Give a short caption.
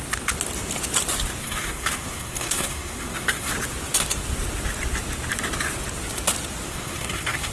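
Pocket knife scraping soil off the base of a freshly picked mushroom's stem.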